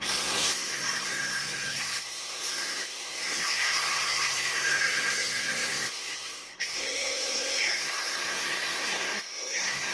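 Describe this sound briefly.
Angle grinder's abrasive disc grinding a welded mild-steel axe head to shape: a loud, steady high whine and hiss, broken by short dips as the disc lifts off the steel and bites again.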